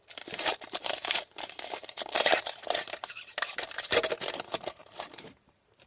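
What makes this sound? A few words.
card pack wrapper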